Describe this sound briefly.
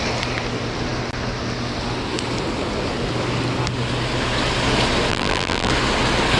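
Turbulent water churning and rushing in a dam's tailrace, the outflow from a running turbine, with a steady low hum underneath and a few light clicks.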